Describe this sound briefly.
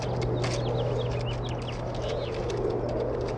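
Distant engine noise.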